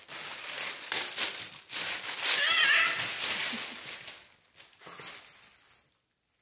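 Foil balloons crinkling and rustling as a French bulldog chews and tugs at them, with a short high, wavering squeal about two and a half seconds in, where the sound is loudest. The noise dies away in the last second or so.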